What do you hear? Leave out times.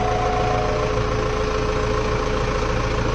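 Lonking forklift's engine running steadily as it carries a heavy load.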